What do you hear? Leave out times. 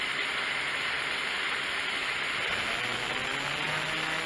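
Poulan homeowner chainsaw's two-stroke engine running steadily and loudly while its carburetor is being tuned.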